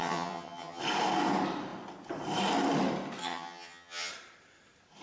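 Pole lathe turning a wooden handle: a chisel cutting the spinning wood in regular swells about every one and a half seconds, one with each stroke of the back-and-forth drive. Three cutting strokes, then a short scrape and a brief lull near the end.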